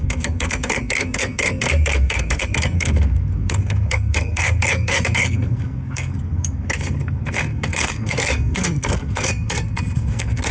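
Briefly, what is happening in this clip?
Metal spatula scraping across the TOMSHOO stove's stainless wire-mesh grill grate, a fast rattling run of strokes over the wires that comes in several spells with short pauses.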